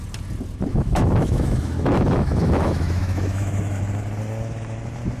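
A Jeep Cherokee engine running steadily as the vehicle drives away across a flooded, wet car park, the hum fading out near the end. From about half a second in there are loud bursts of rushing noise from tyre spray and wind on the microphone.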